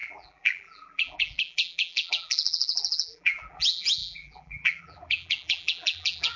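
Long-tailed shrike (cendet) singing: a fast run of sharp, harsh chattering notes, broken twice by quick rattling trills.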